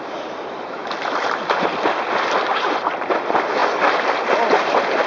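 A person plunging into shallow floodwater and splashing through it. A steady rush of water becomes loud, dense splashing about a second in, with many small splashes in quick succession.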